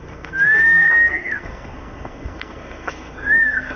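A person whistling twice: a long, slightly rising note that falls off at the end, then a short arched note. It is a falconer's recall whistle, calling the hawk back to the glove.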